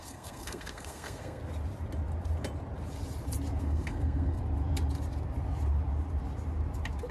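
Scattered light clicks and taps from a serpentine belt and its released tensioner being worked off the pulleys by hand, over a steady low rumble.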